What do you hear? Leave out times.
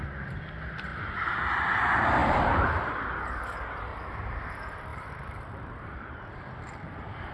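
Motor vehicles on the road.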